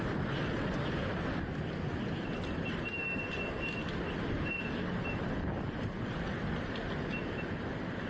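Storm-force wind buffeting a phone microphone: a loud, steady roar, with a thin high whistle that comes and goes from about two and a half seconds in.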